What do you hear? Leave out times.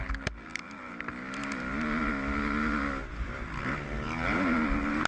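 Motocross dirt bike engine revving up and down as it is ridden over a rough dirt track, heard from a camera mounted on the bike, with wind buffeting the microphone and knocks from the bike jolting over ruts.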